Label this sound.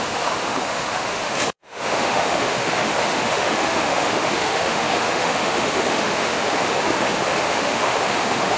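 stream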